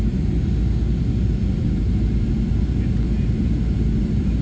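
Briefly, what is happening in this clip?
Cabin noise inside a Southwest Airlines Boeing 737 on final approach and landing, heard from a window seat over the wing: a steady, loud, low rumble of engines and airflow.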